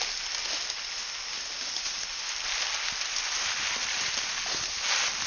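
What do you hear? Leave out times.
Grassland and swamp ambience.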